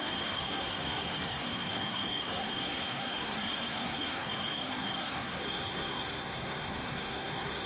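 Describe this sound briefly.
Cordless drill driving a Crawler scaffold-moving device through its gear reduction while pulling a heavy motor coach under load.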